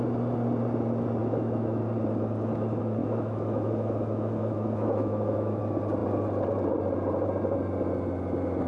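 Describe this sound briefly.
Motorcycle engine running under way, with a steady low hum and pitch glides up and down as the revs change, over wind and road noise on the bike-mounted microphone.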